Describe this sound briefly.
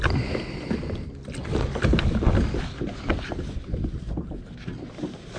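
Water slapping and sloshing against a sailboat's hull and a plastic sit-on-top kayak held alongside, with many irregular small knocks and rubbing as the kayak is hauled in on its line.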